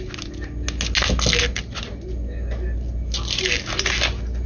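Adhesive craft vinyl being peeled off its backing with a weeding tool, the crumpled waste scraps crinkling in the hand. It comes in short rustling bursts, the loudest about a second in and another around three and a half seconds.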